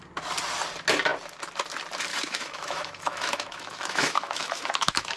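A plastic bag of bread rolls being cut open with scissors, then crinkled and pulled open by hand: a dense, continuous rustling with many sharp crackles.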